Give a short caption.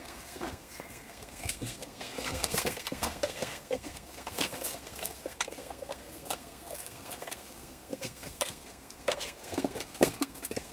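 Kittens scampering and wrestling in and around a cardboard box: irregular scratching, scuffling and light pattering of paws and claws on cardboard and floor, with sharp scrapes scattered throughout.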